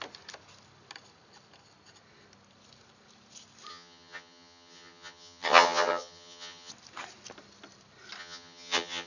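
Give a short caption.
Locking pliers and a metal hose clamp clinking and rattling as the intercooler hose is worked off its pipe.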